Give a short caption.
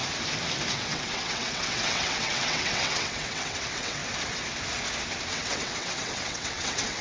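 Steady heavy rain falling and splashing onto wet ground and puddles.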